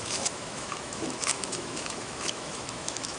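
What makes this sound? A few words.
paper rustling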